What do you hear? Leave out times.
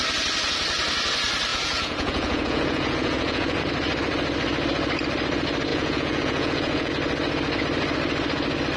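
Engine-driven homemade circular saw cutting timber.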